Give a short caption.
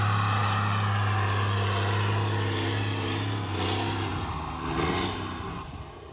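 A 700-horsepower truck-trial truck's engine revving up under full throttle as it climbs a steep, muddy slope.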